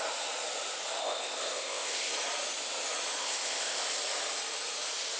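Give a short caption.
Gravity-feed air spray gun spraying primer: a steady hiss of compressed air and atomised coating.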